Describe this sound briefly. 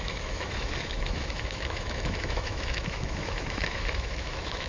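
Bicycle tyres crunching and crackling over a gravel trail, with a steady low rumble underneath.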